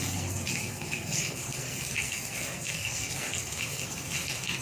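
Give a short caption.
Rottweiler panting: a run of soft, breathy puffs over a steady hiss.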